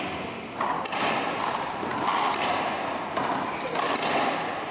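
Racquetball rally: about six sharp cracks of the ball off racquets and the court walls, each ringing briefly in the enclosed court.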